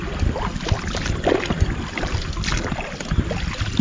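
Scattered knocks, creaks and rustles as someone shifts about in a soft, partly deflated inflatable boat.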